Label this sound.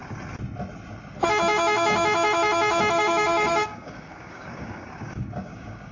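vehicle horn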